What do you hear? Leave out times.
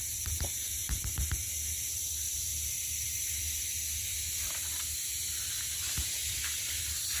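Tropical forest insects keep up a steady high-pitched hiss.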